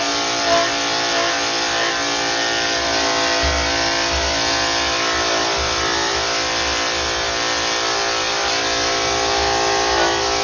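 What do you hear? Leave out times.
Corded electric dog clippers fitted with a #7 blade running with a steady hum as they clip a Lhasa Apso's coat.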